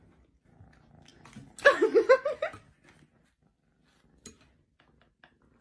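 A woman bursts out laughing in short pulses for about a second, the loudest sound. Around it, faint sounds of a tabby kitten purring and then biting at a piece of pizza crust, with small scattered clicks.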